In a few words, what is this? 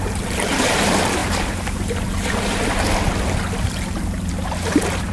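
rushing noise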